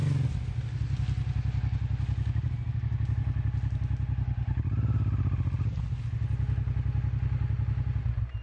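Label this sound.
motorcycle engine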